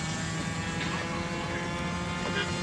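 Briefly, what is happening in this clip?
Model airplane engine running at a steady pitch while the plane is held on the runway before takeoff.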